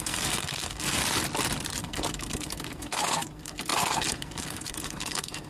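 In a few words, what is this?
camera shutter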